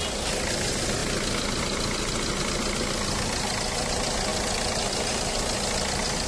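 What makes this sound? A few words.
car engine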